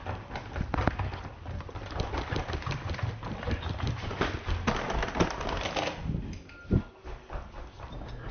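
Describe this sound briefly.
Footsteps of shoes on a hard hallway floor, with a paper takeout bag rustling and clothing brushing a body-worn microphone.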